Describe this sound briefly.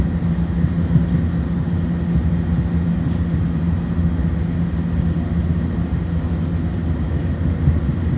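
Local train running steadily along the track, heard from just behind the driver's cab: a continuous low running rumble and hum, with small clicks here and there from the wheels on the rails.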